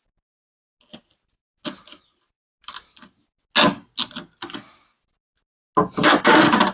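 Scattered clicks and short rasping rustles of duct tape being handled and wrapped around a pipe fitting. They are faint at first, with a louder rasp about three and a half seconds in and a cluster of louder rasps near the end.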